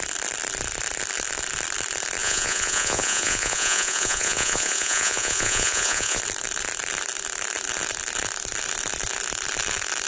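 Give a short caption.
CO2 semi-automatic (MIG) arc welding with low-current solid wire at about 120 amps and 18.4 volts, laying a vertical fillet weld with a weave: a steady, dense crackle of the arc throughout.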